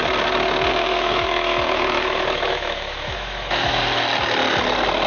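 Milwaukee Fuel compact cordless reciprocating saw cutting through the car's lower front structure. It eases off for about a second midway, then picks up again and stops at the end.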